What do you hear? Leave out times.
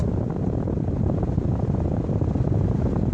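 Steady rushing of a car's ventilation fan inside the cabin of a standing car.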